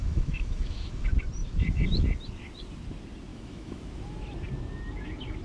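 Small birds chirping, many short calls scattered through, over wind rumbling on the microphone that eases about halfway through.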